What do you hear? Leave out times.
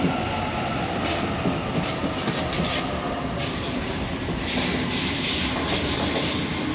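A Sydney Trains Waratah double-deck electric train passing close by. Its wheels clatter over the pointwork and squeal in high bursts several times, over a faint electric whine that falls slowly in pitch.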